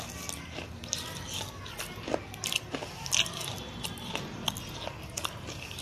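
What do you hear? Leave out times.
Dry white chalk-paste (khadi) diya being crunched and chewed in the mouth, close to the microphone: many small, irregular crunches and clicks.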